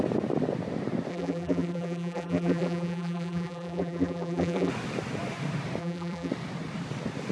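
Wind buffeting the microphone in irregular gusts, with a low rumble underneath.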